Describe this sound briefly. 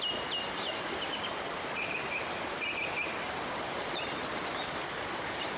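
Steady rush of a forest waterfall.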